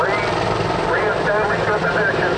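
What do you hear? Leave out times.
Emergency vehicle sirens wailing.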